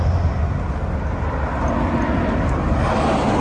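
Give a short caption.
Outdoor traffic ambience: a steady low rumble.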